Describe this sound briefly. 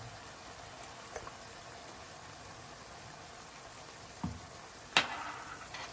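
Minced chicken frying in a nonstick pan with a steady sizzle, stirred with a plastic spatula that knocks and scrapes against the pan now and then.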